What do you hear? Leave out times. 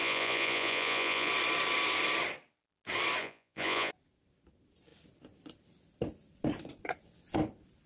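Braun hand blender with its chopper attachment grinding cooked chicken breast and tofu: the motor whines in a short burst.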